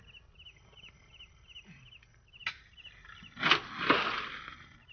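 A heavy sack of soil heaved into a pickup truck bed: a rustling scrape about three and a half seconds in, ending in a sharp thud about four seconds in, with a single sharp knock shortly before. Insects chirp in a steady pulsing rhythm throughout.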